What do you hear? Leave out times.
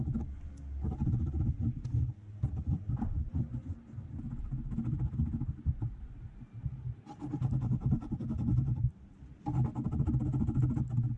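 Graphite pencil scratching and hatching across sketchbook paper close to the microphone, a rough, uneven rasp in quick strokes with a few short pauses.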